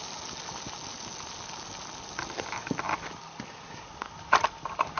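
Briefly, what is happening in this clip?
Twig fire in an Element 2.2 wood-burning camp stove, with a pot of water boiling on top.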